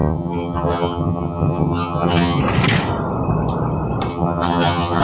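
A spoon clinking and scraping against a plate while eating: a few short clicks and knocks over a steady low background noise, the sharpest about three seconds in.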